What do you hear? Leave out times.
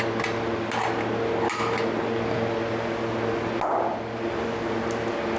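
Steel spanner clicking and clinking on the nuts and bolts of a steel bench bracket as the bolts are tightened by hand.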